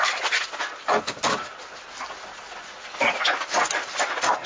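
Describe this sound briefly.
Steel F-clamps being set on epoxy-glued wooden mast staves: irregular knocks and clicks of clamp bars and jaws against the timber. Between them, gloved hands rub along the wood, wiping and spreading epoxy.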